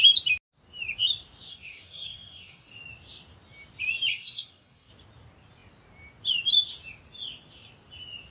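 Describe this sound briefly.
Small birds chirping and twittering.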